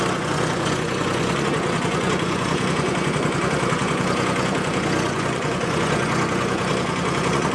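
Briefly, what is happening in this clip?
Escort tractor's diesel engine running steadily as the tractor drives along.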